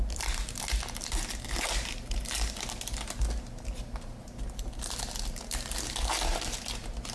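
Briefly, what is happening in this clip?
Foil wrappers of Topps Chrome baseball card packs crinkling and tearing as the packs are ripped open, with the cards inside being handled. Irregular rustling.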